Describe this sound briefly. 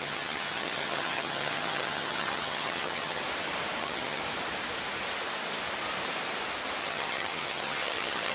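Small waves breaking and washing up a sandy beach: a steady, even rushing hiss of surf.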